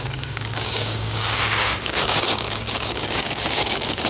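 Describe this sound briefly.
Plastic fertilizer bag crinkling and rustling in irregular bursts as bone meal is shaken out and scattered over a garden bed, with a faint steady low hum underneath.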